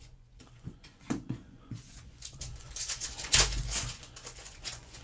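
A foil trading-card pack wrapper being torn open and crinkled by hand, a dense crackle that builds and is loudest a little under three and a half seconds in.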